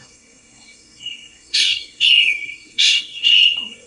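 A bird calling four times in two pairs, starting about halfway in; each pair is a short sharp call followed by a note that falls in pitch.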